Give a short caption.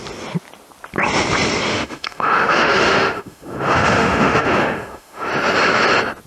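A person breathing close to the microphone.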